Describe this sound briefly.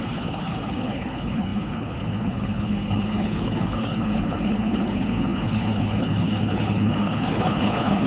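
New Holland LS180 skid steer's diesel engine running steadily under work.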